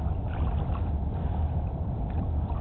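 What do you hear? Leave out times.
Steady outdoor ambience of wind rumbling on the microphone and small waves lapping at a pebbly shore, with faint light splashes scattered through.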